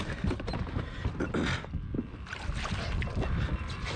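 Knocks and thumps of a plastic cooler on a boat deck: the lid is lifted and the catch handled inside before the lid is shut again. The loudest thumps come about one and a half seconds in.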